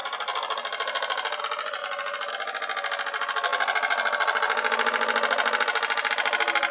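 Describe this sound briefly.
Microcosm twin-cylinder live steam engine running fast under steam: a rapid mechanical beat over a steady hiss. It swells and eases several times.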